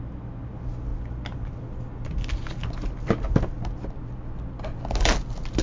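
Handling of a small cardboard trading-card box while a utility knife slices through its seal: scattered clicks, scrapes and rustles that start faint and grow louder, with the loudest cuts in the last second and a half.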